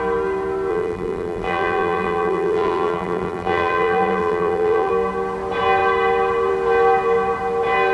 berlin: nansenstraße/reuterplatz - the city, the country & me: bells of nicodemus church and saint christopher church
recorded at a central position between nicodemus church and saint christopher church, nicodemus starts and finishes the ringing session
World Listening Day (WLD) 2011
the city, the country & me: july 18, 2011
Berlin, Germany, 18 July 2011, 18:05